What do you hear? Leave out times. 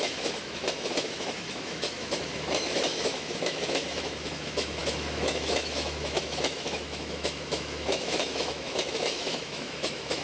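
KAI CC 206 diesel-electric locomotive and its passenger coaches rolling past close by. As the coaches go by, the wheels clack in a steady rhythm over the rail joints.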